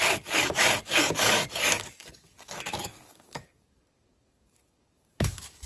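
Wood rasping against wood in rapid repeated strokes, about four to five a second, for two seconds, then fainter scraping. Near the end, a single heavy wooden knock, followed by a few lighter knocks.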